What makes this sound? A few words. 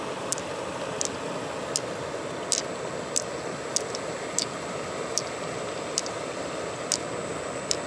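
pearls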